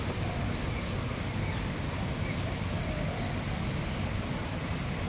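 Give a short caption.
Steady rushing of a small ornamental waterfall, with faint short bird chirps now and then.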